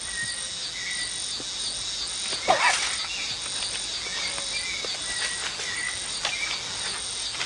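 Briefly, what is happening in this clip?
Rainforest ambience.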